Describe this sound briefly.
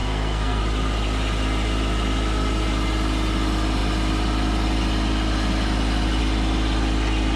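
A machine engine running steadily.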